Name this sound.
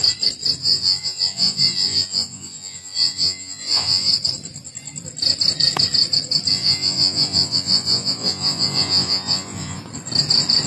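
cricket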